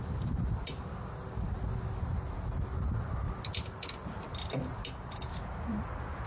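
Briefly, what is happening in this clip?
Metal tool clinking and clicking against a terminal nut on a golf cart motor as the nut is tightened.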